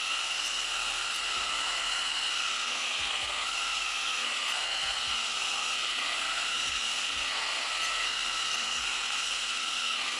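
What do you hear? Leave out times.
Harbor Freight dual action polisher running while it polishes car paint with a white foam light cutting pad. It makes a steady motor whine whose pitch wavers slightly up and down.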